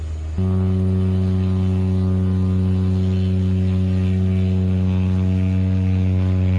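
Cessna 208B Caravan's single turboprop engine running with a steady propeller drone, jumping up in loudness about half a second in as power is added and the plane starts to move on the grass strip.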